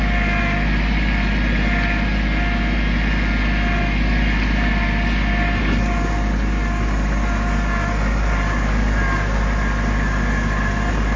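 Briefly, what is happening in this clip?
Compact front-loader tractor's engine running steadily as the tractor drives along, at an even, unbroken level.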